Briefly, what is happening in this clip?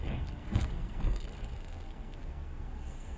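Steady low rumble of a moving car heard from inside the cabin, picked up by a dashcam.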